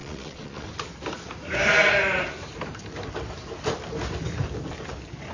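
Icelandic sheep chewing and rustling hay at a feeder, with one sheep bleating once about one and a half seconds in, for under a second.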